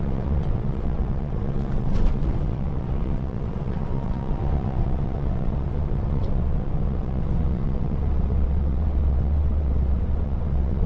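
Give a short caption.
Scania P410 truck's diesel engine running on the road, heard inside the cab, with a steady low rumble of engine and tyres.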